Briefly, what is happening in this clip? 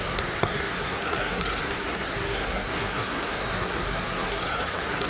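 A few small, scattered plastic clicks and taps as a spray bottle's piston and coil spring are handled and pushed into its plastic housing cylinder, over a steady background hiss.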